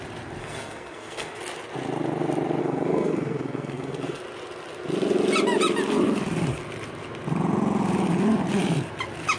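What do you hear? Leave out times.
Dog growling in play while tugging a plush toy.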